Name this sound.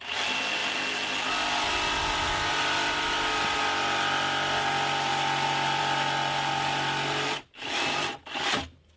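jigsaw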